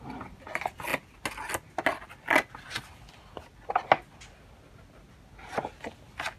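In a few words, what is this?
paper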